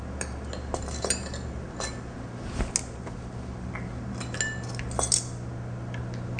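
Metal measuring spoons tapping and clinking against small glass bowls and against each other, a string of light sharp clicks with a few brief ringing chinks, the loudest about five seconds in. A steady low hum lies under them.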